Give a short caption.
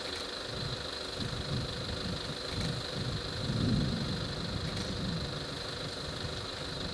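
Vehicle engine idling steadily, with irregular low rumbling swells and a faint steady high tone above it.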